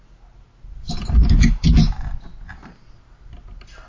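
Computer keyboard keys and mouse buttons clicking, a cluster of taps about one to two seconds in and a few lighter ones near the end.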